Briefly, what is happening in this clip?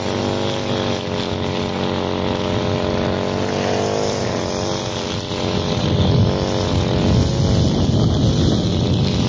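Echo two-stroke gas string trimmer running at high speed, cutting thick, overgrown grass.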